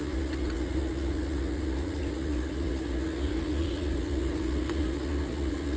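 Steady machine hum with a constant low tone, unchanging throughout, with a couple of faint clicks shortly before the end.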